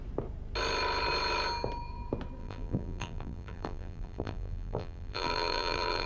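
Telephone bell ringing twice, each ring about a second long and about four and a half seconds apart, as a call comes through before it is answered.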